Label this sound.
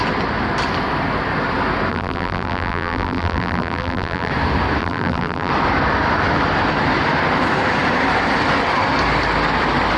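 traffic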